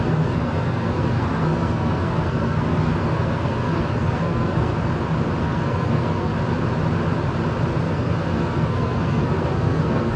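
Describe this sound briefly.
Desk circulator fan running steadily with a constant whirring hum.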